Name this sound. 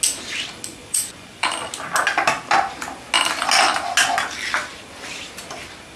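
dishes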